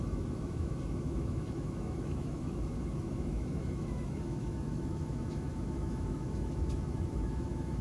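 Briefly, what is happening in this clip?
Boeing 737-400's trailing-edge flap drive whining in a steady tone over the low rumble of the engines at taxi.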